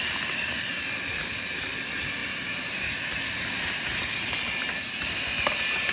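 Vacuum cleaner running with a steady hiss as its nozzle sucks dust and grit off fireplace bricks. A couple of sharp ticks about five and a half seconds in are bits of grit being drawn in.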